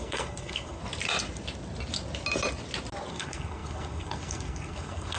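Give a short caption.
People eating at a table: chopsticks clicking and clinking against porcelain bowls, and chewing on stewed goose meat.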